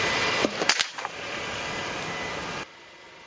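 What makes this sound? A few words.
crushing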